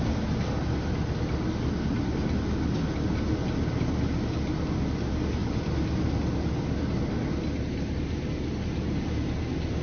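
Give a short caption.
A paddy thresher driven by a John Deere 5055E diesel tractor, running steadily while it threshes rice, grain pouring from its chute into a metal bowl.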